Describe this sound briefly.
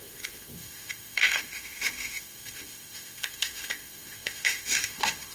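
Light plastic clicks and rustles from handling a Hisky HCP100S micro RC helicopter, its snap-on plastic canopy being pulled off the frame.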